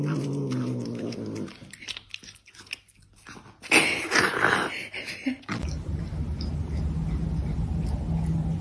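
A cat growling low while it gnaws a piece of tomato, then quieter chewing and biting, and a louder noisy stretch about three and a half seconds in. After that comes a steady low drone.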